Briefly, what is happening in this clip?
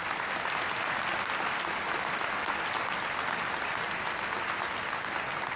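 Audience applauding: many hands clapping in a dense patter, with scattered louder single claps standing out.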